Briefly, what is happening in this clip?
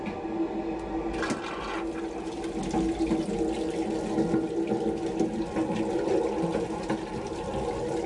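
Older train toilet flushing with its foot pedal.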